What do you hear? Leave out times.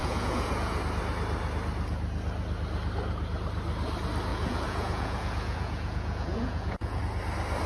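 Small waves washing onto the shore of a bay.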